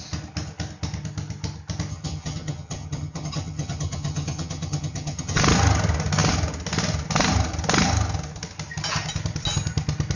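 Rusi Korak motorcycle engine running through a muffler punched full of nail holes, a fast even exhaust beat at idle. In the second half it gets several quick throttle blips. The owner takes the harsh exhaust note for a sign that the punched pipe was refitted wrongly.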